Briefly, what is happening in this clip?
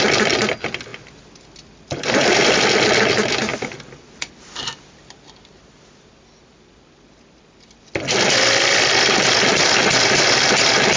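Eachine ET1 model gas hit-and-miss engine spun over by its belted 12 V DC electric starter motor in two short bursts.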